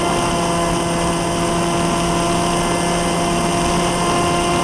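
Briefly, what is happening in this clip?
Brushless electric motor and propeller of a Dragon Wing 300 RC wing, heard from its onboard camera as a steady drone with wind rushing over the microphone.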